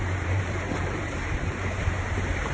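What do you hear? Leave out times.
Tour boat's engine running steadily at low speed, a constant low hum under a rush of water against the hull and rocks.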